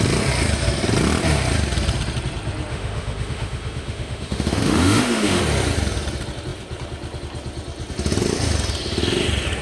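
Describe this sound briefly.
Bajaj Pulsar 220F's single-cylinder engine running, idling between several throttle blips whose pitch rises and falls.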